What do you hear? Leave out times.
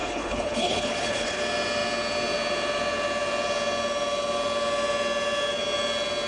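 Kity 636 jointer/planer with a Byrd Shelix helical cutterhead of segmented carbide inserts, running and jointing a hand-fed wooden board.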